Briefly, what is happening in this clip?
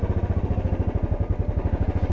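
Royal Enfield Bullet's single-cylinder engine running at low revs with an even, rapid thudding beat.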